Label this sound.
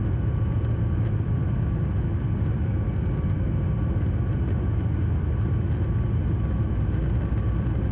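jet engine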